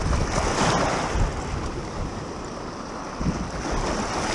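Small waves breaking and washing around rocks in shallow surf, swelling about a second in and again near the end, with wind buffeting the microphone.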